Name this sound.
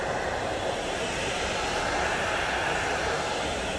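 heat gun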